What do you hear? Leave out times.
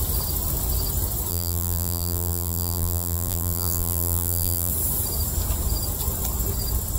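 Insect chirping steadily.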